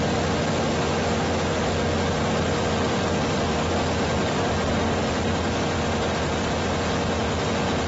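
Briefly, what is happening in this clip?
Light high-wing aircraft's engine and propeller running steadily in cruise, heard from inside the cockpit as a loud, unchanging drone with a rush of air noise and a steady hum.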